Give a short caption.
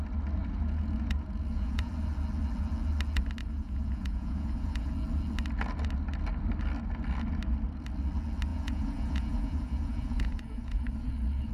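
Wind rumbling over a bicycle-mounted action camera's microphone, with tyre noise, as the road bike rides at speed in a group.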